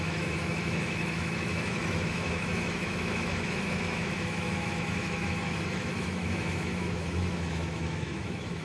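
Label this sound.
bus engine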